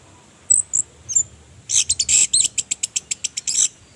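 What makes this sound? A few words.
thrush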